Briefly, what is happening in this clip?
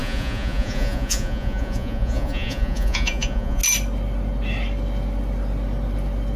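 A few scattered, sharp clinks and knocks of kitchen utensils against a metal pot and dishes.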